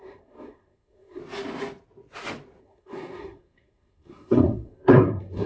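Wooden pieces being handled: a few faint short scrapes and rubs of wood on wood, then two sharp knocks near the end as a wooden block is picked up and set down.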